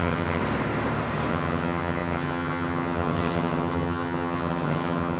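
Car engine running and road noise while driving, heard from inside the cabin, steady throughout.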